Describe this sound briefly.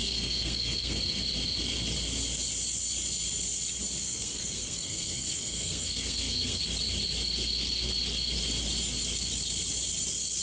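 Chorus of crickets and other insects: several overlapping high, rapidly pulsing trills, with a low rumble underneath.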